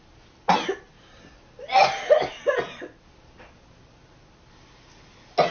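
A person coughing hard, faking coughs for a pretend coughing-up-blood prank: one cough about a second in, a run of several coughs around two to three seconds, and another cough near the end.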